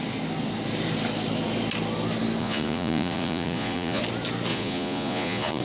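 Badminton rackets striking a shuttlecock in a casual rally: a sharp pock about two seconds in, another under a second later, and a quick double hit near the end. A steady low hum runs underneath.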